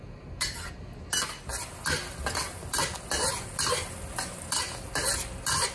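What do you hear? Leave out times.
Metal ladle and spatula stirring sauce in a steel wok over a low, steady simmer. A couple of faint clinks come early.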